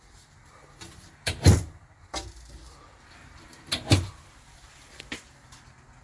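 Mirrored medicine cabinet doors being handled, knocking against their catches: two sharp knocks about two and a half seconds apart, with a few lighter clicks between and after.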